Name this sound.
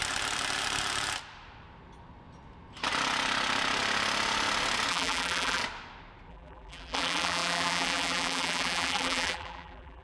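impact wrench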